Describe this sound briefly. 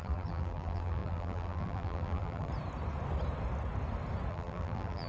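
Mallard ducklings peeping faintly with short, high chirps scattered throughout, over a steady low rumble.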